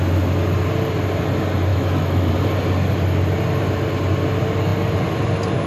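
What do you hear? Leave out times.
Vehicle engine and tyre noise heard from inside the cabin while driving on a snow-covered road: a steady, loud low drone.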